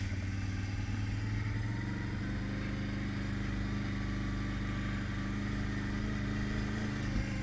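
ATV engine running as the quad rides along a dirt trail, a steady note that shifts slightly about two seconds in.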